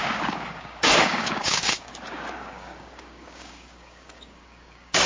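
Shotguns firing at ducks: two loud shots about a second apart, a couple of quieter reports just after, and another loud shot near the end.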